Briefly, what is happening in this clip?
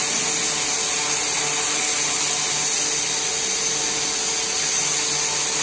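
Steady, loud rushing hiss of a high-pressure jet from a hand-held lance blasting a red-hot steel forging blank, with a steady machine hum beneath it.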